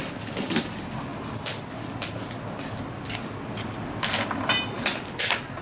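Lumps of charcoal clinking and knocking against each other and against ceramic grill pots as they are handled, a string of irregular sharp clinks, the busiest run about four to five and a half seconds in, one with a brief ring.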